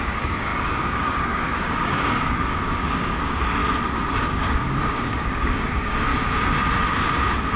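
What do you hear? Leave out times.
Wind rushing over the microphone of a camera riding on a road bike, with tyre noise on asphalt.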